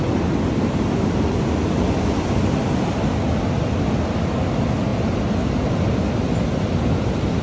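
Strong wind blowing through bare trees and buffeting the microphone: a steady rushing noise, heaviest in the low end.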